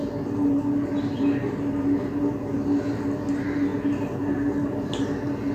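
A steady machine-like hum over background noise, with a few faint clicks of fingers mixing rice and curry on a plate, the clearest about four and a half seconds in.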